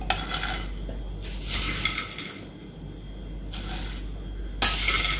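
Crisp fried pappadam pieces being spooned from the pan onto a ceramic plate: a few quiet, scraping, rustling sweeps of the spoon.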